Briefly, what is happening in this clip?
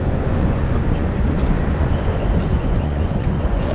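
Wind rushing over the microphone of a mountain bike's handlebar camera while riding, with tyre and traffic noise.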